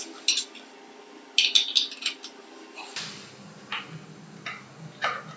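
Light metallic clicks and taps from handling a jigsaw's painted steel base plate and the small steel pin being fitted into its bracket. A quick flurry of clicks comes about one and a half seconds in, and single ones are scattered through the rest.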